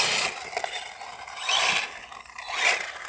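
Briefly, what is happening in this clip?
Arrma Senton 3S BLX RC short-course truck driving over grass, its electric motor whining in uneven surges with the throttle as the tyres run over the turf.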